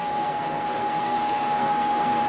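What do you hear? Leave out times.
A steady, unbroken high whine over a hiss from a small CNC mill running in the shop.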